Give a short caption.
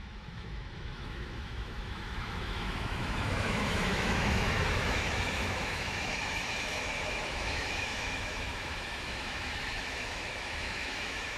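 Škoda electric locomotive and its passenger coaches passing through without stopping, the wheels rumbling on the rails with a thin high squeal.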